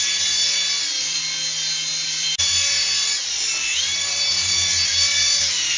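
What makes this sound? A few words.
flying toy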